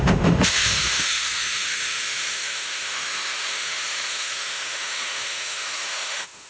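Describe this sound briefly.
Steam traction engine working hard under the load of a large plow, its exhaust chuffing in a fast, steady beat.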